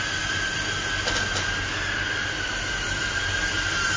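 Micro FPV tiny-whoop drone with tri-blade propellers flying, its small motors and props giving a steady high whine that wavers slightly in pitch. Two faint ticks about one and a half seconds in.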